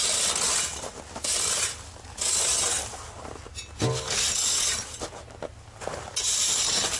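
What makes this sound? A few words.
scraping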